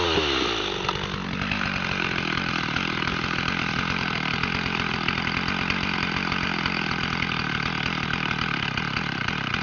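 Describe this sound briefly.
Two-stroke chainsaw at full throttle cutting into a large tree trunk.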